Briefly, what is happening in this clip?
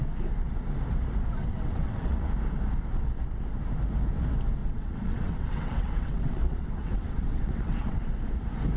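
Car driving along a city street, heard from inside the cabin: a steady low rumble of engine and tyre noise.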